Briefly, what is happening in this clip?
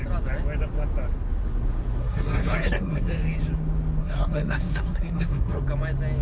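Mitsubishi Lancer Evolution VIII's turbocharged four-cylinder engine heard from inside the cabin under hard acceleration.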